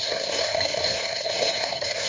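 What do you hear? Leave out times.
Chain hoist hung from a metal tripod, its ratchet clicking rapidly and evenly as it is worked to lift a flax clump out of the ground.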